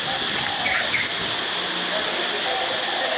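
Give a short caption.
Steady high-pitched drone of an insect chorus, with scattered short bird chirps.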